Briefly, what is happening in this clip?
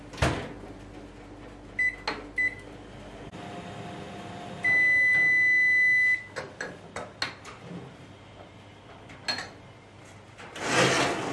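Home oven: the door knocks shut, the control panel gives a few short beeps.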